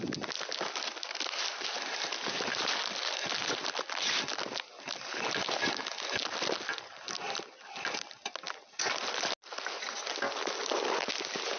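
Korean pine branches and needles rustling and crackling against a pole-mounted camera as a cone-harvesting pole is worked through the crown, a dense scratching with many small clicks. About eight and a half seconds in comes a louder click as the pole head's plastic Mini Striker part comes loose.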